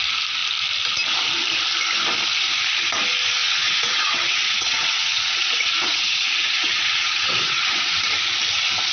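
Masala-coated chicken pieces sizzling steadily in a hot pan, with a flat metal spatula stirring them and scraping the pan now and then.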